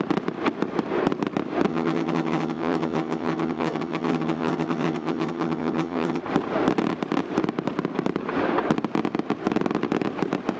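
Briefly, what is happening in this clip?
A fireworks display in full barrage: a rapid, unbroken run of bangs and crackles from aerial shells bursting and rising.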